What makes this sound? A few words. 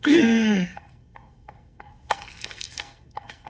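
chewing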